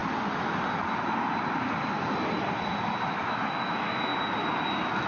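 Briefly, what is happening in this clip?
Airliner engines at close range. An Airbus A320's jets roar at takeoff.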